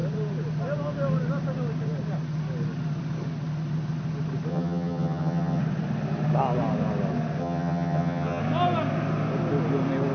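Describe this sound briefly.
Off-road 4x4 engine running with a steady low hum, with people talking in the background.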